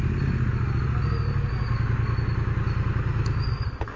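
Triumph Speed Twin 900's parallel-twin engine idling steadily, then cutting off suddenly about three and a half seconds in as it is switched off.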